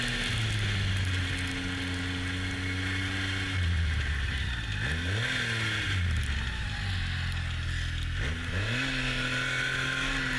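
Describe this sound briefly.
Arctic Cat four-stroke snowmobile engine running while riding a trail, its revs falling and climbing again several times as the throttle is eased off and reapplied, under a steady hiss of wind and track noise.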